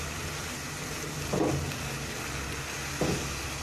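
Spatula stirring grated carrots and sugar for gajar halwa in a steel pan, with a faint sizzle as it roasts. Two strokes of the spatula against the pan stand out, the louder about one and a half seconds in and another near three seconds, over a low steady hum.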